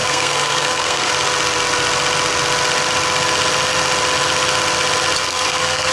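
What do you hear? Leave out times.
Cine film projector running: a steady mechanical whirr and hiss with a constant humming tone, unchanging throughout.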